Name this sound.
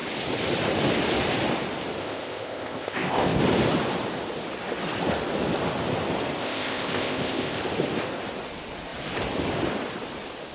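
wind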